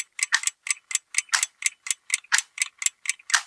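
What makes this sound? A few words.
clock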